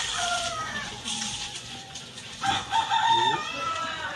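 Rooster crowing twice: one crow at the start and a second, louder crow about two and a half seconds in.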